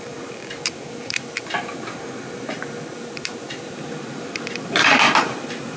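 Kittens scuffling on a fleece blanket: a few light, sharp clicks, then a short burst of rustling about four and a half seconds in.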